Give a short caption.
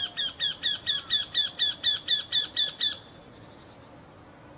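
Eurasian wryneck calling.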